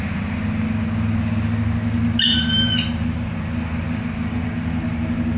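A Norwegian Forest Cat's single high-pitched meow, about half a second long, a little over one and a half seconds in, over a steady low hum.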